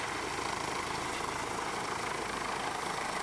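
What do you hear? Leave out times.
Eurocopter EC135 air-ambulance helicopters with turbines and rotors running: a loud, steady helicopter noise.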